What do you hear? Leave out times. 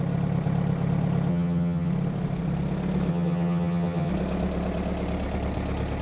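Allis-Chalmers B tractor's four-cylinder gasoline engine running steadily.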